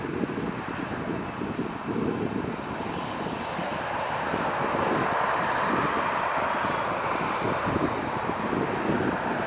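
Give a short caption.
Boeing 737-700's CFM56-7B jet engines running at low taxi power as the airliner turns and taxis: a steady jet rumble.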